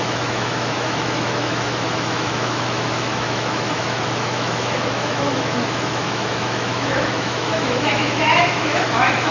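Steady hiss and low hum of a large indoor hall's background noise, with faint voices coming in near the end.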